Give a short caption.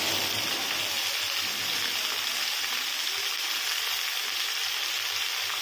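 Chopped vegetables (pumpkin, potato, radish) sizzling steadily in hot oil in a kadai over a gas flame.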